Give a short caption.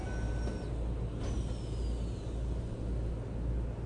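Keikyu New 1000 series (1800 subseries) train standing at a platform, heard from inside the car.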